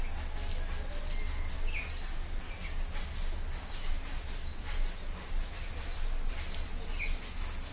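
Close-up eating sounds of rice and curry eaten by hand: irregular wet clicks and smacks of chewing, and fingers mixing rice on a steel plate, over a steady low hum. A couple of short high chirps come through, around a third of the way in and near the end.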